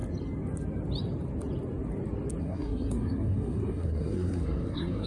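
Outdoor background: a steady low rumble with a few faint, short bird chirps, one early and two close together near the end.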